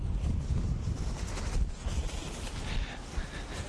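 Wind buffeting the microphone: a loud, uneven low rumble that rises and falls with the gusts.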